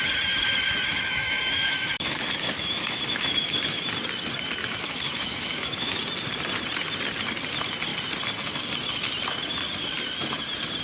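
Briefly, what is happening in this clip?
Electric motors and plastic gearboxes of a children's battery-powered ride-on toy quad bike, giving a steady high whine while driving, over the rumble of its plastic wheels on paving stones.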